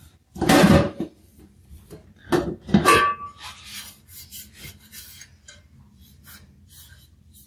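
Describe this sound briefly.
A few short scrapes and clicks of a metal watch case being handled and turned over in the fingers.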